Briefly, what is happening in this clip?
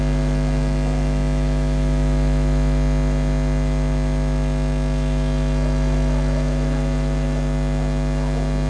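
Steady low electrical mains hum with a buzzy edge, unchanging throughout.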